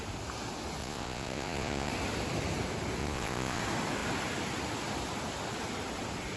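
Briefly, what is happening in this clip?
Small waves running up and foaming over a sandy beach: a steady rush of surf that slowly rises and eases.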